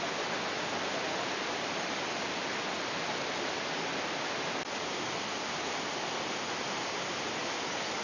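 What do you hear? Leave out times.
Rushing water of a mountain waterfall cascading over boulders.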